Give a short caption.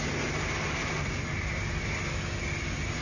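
Car wash equipment running steadily.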